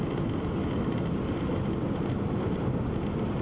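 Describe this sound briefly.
High-speed passenger ferry under way: a loud, steady rumble of the engines mixed with the rush of the churning wake and wind.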